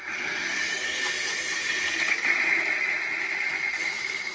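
Water rushing through a slowly opened valve on an air-over-media iron filter in backwash mode: a steady hiss that swells about a third of a second in and eases off near the end.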